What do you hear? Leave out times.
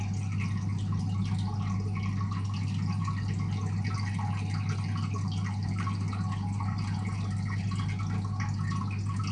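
Fish tank's water equipment running: a steady low hum under a continuous light trickle of water with small irregular drips.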